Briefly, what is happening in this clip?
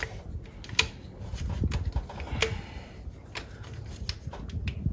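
Light, irregular clicks and taps of hands handling a plastic wiring-harness plug and nearby engine parts, with a couple of sharper knocks.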